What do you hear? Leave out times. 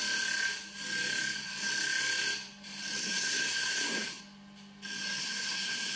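Wood lathe running with a steady whine and hum while a turning tool cuts into a spinning walnut blank in repeated strokes.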